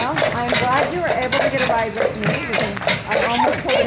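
Carriage horse's hooves clip-clopping on the road in a brisk, even walking rhythm of about three strikes a second. The horse is walking fast, not yet calmed down.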